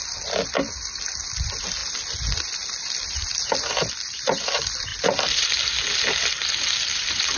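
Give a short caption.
Lamb chops frying in a pan with a steady sizzle, broken by sharp knife strikes on a wooden cutting board.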